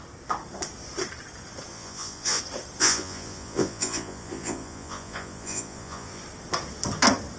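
A dozen or more light metallic clicks and taps at irregular intervals: a small spanner and nut being handled and tightened to clamp a cast crank web onto a threaded mandrel in a lathe's 3-jaw chuck.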